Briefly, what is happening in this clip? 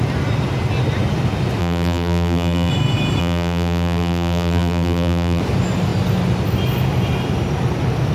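Motorbike and scooter engines in dense city traffic running with a steady low hum while the traffic waits at a light.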